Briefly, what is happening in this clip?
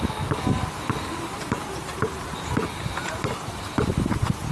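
Basketball dribbled on a concrete court.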